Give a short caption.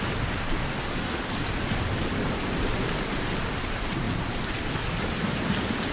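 Wind blowing.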